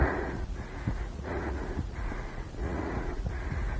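A person breathing hard and fast, out of breath from running uphill: about three loud breaths in or out every two seconds.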